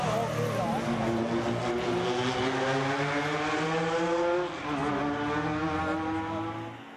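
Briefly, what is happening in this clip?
Toyota Corolla Levin TE27 rally car's engine revving hard on a stage.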